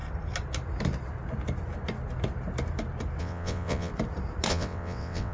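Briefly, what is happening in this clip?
Irregular small clicks and taps of a screwdriver, wires and a plastic lamp holder being handled as the black and white wires are fastened under the fixture's terminal screws, over a steady low background rumble.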